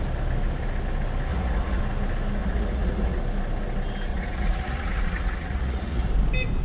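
Car engine idling steadily, heard from inside the cabin, with passing street traffic including a flatbed semi-trailer truck crossing in front. A short high-pitched squeak comes near the end.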